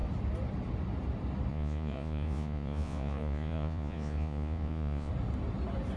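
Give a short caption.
Steady airliner cabin noise on descent: a constant low rumble of the jet engines and airflow past the fuselage, heard from a window seat inside the cabin.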